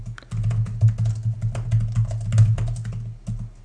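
Computer keyboard typing: a fast run of key clicks as a command line is typed and entered, over a low steady hum.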